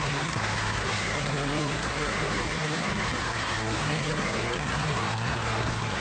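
Subaru Impreza WRX Type RA's turbocharged flat-four, remapped to about 300 bhp with a stainless exhaust, running at speed on a race circuit. The engine note shifts in pitch a few times over a steady rush of wind and road noise.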